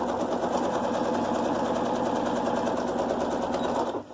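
Janome Memory Craft 6600 computerized sewing machine stitching steadily at an even speed, then stopping about four seconds in.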